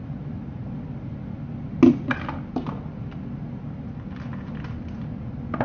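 Kitchen clatter as a bowl and utensils are handled on the counter: a sharp knock about one and a half seconds in followed by a few lighter clicks, and another short cluster of clicks and knocks near the end, over a steady low hum.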